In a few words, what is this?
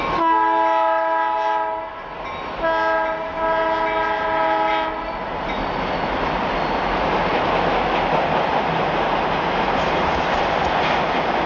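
train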